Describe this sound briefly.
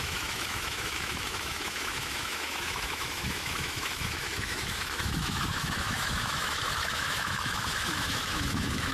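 Water gushing steadily from a pumped plastic pipe outlet onto stony ground.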